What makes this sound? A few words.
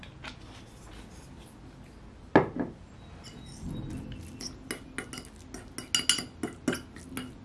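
fork and bowl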